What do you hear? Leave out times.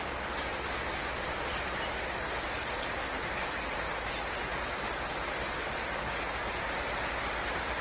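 Heavy rain pouring down steadily, a dense even hiss of rain on the ground and surfaces.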